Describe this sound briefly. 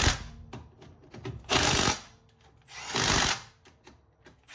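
Cordless impact wrench running the wheel's lug bolts in with four short, loud bursts.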